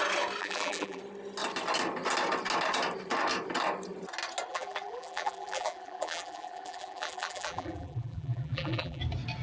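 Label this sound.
metal fittings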